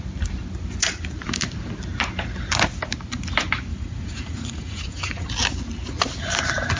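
Clear plastic shrink wrap crinkling and tearing as it is pulled off a phone box, in scattered sharp crackles, the sharpest about a second in, with a brief squeak near the end.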